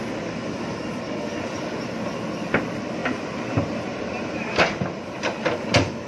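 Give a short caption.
JCB 3DX backhoe loader's diesel engine running steadily while it works, with scattered sharp clanks and knocks, a dozen or so, as the bucket pushes the concrete hume pipe and strikes stones.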